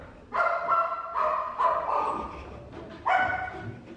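A dog barking: four quick barks in a row in the first two seconds, then one more just after the three-second mark.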